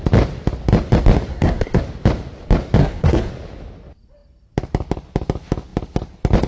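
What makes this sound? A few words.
fireworks cake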